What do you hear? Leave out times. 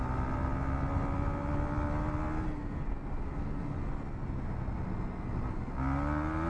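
Motorcycle engine running at road speed under a steady rush of wind noise.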